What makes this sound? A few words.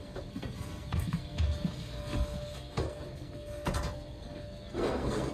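sliding door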